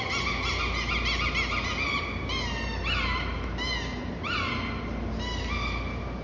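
A dog whining: high, wavering cries that break into a series of short falling yelps partway through.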